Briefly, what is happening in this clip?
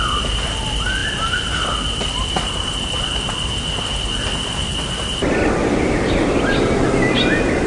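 Forest ambience made of spliced segments. Songbirds chirp in quick, falling phrases over a hiss, and the sound cuts abruptly several times to a steady high-pitched drone.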